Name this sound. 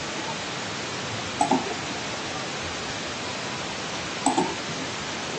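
computer mouse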